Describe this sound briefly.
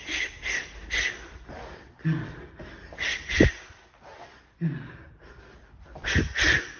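Short, sharp exhales as a boxer throws punch combinations, coming in quick runs of two to four.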